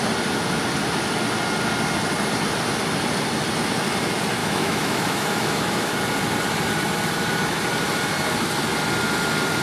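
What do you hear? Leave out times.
Fire engines' engines and pumps running steadily.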